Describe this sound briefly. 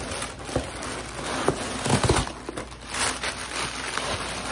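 Paper wrapping rustling and crinkling continuously as it is handled and turned over, with many small crackles.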